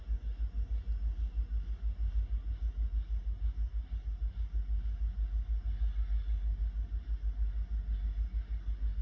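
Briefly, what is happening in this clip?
Deep, steady rumble of an approaching Norfolk Southern freight train's diesel locomotives, pulsing evenly.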